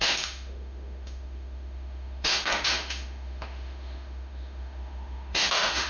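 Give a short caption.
Marushin gas-blowback replica of the Nambu Type 14 pistol firing BBs.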